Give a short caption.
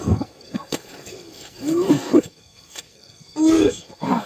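A man groaning and crying out in several short, loud bursts with bending pitch, acting out a spirit being driven from his body. Crickets chirp steadily behind.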